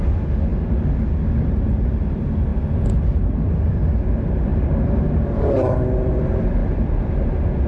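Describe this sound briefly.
Steady low rumble of wind and road noise, heard from a camera riding along a road on a bicycle.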